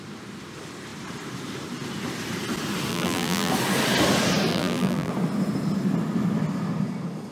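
GWR 1400-class 0-4-2 tank engine 1450 passing with its auto coach, steam showing at the chimney. The sound grows to a loud peak about halfway through as the engine goes by, then fades as the train moves away.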